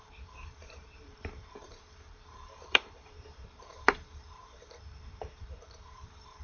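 Diagonal cutters snipping the excess component leads off a printed circuit board: two sharp snaps about a second apart near the middle, with a few fainter clicks before and after, over the rustle of the board being handled.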